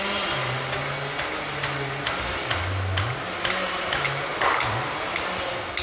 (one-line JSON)
{"title": "Narewka, Poland - Białowieza Forest is killed (binaural)", "date": "2016-05-03 11:10:00", "description": "In the national holiday (Constitution Day on May 3), with the consent of the Polish government is destroyed national treasure of nature, beautiful and magical place, Bialowieza Forest.", "latitude": "52.81", "longitude": "23.78", "altitude": "165", "timezone": "Europe/Warsaw"}